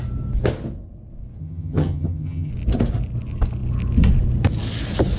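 Kitchen handling sounds at the stove: a series of light knocks and clicks as a bowl and a can of cooking spray are picked up and set down beside a griddle, over a low steady hum. Near the end a steady hiss sets in.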